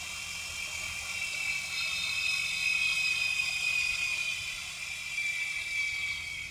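Helicopter whir: a steady high-pitched whine over a low hum, sinking slightly in pitch toward the end.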